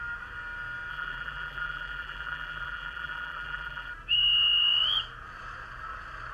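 Märklin mSD3 sound decoder in a model BR 218 diesel locomotive playing its diesel running sound through the loco's small speaker as a steady drone. About four seconds in, a loud, high whistle tone sounds for about a second, rising slightly at its end, and the drone carries on after it.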